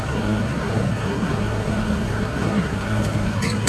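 Tractor engine running steadily as the tractor drives over a muddy field track, heard close up from the cab, with a few light clicks near the end.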